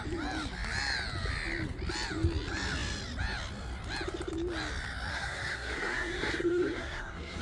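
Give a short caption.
A noisy chorus of birds: feral pigeons cooing over and over in low arched phrases, mixed with the harsh calls of black-headed gulls and higher chirps.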